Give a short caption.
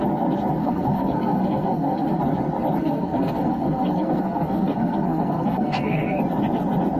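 Steady rain falling on a wooden deck.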